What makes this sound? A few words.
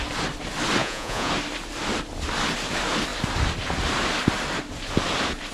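footsteps in snow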